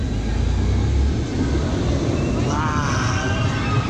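Incredible Hulk Coaster's steel train rumbling along its track overhead, a loud low rumble that is heaviest in the first second or so. Voices rise over it about three seconds in.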